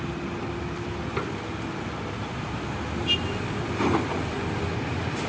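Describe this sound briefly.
Diesel engines of heavy earthmoving machines, a hydraulic excavator and dump trucks, running steadily with a constant hum.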